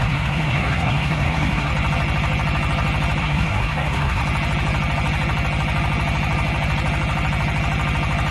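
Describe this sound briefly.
Engine of a small portable DH150 water well drilling rig running steadily.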